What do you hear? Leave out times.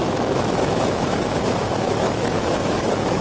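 Steady noise inside the cabin of a BAe Avro RJ85 airliner descending on approach with its flaps extended: its four Honeywell LF507 turbofan engines and the rushing airflow, heard from a window seat beside the engines. The level holds even throughout.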